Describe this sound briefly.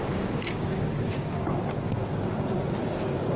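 A few faint, short metallic clicks and taps from hands and tools working a drive-shaft universal joint, over a steady low background hiss.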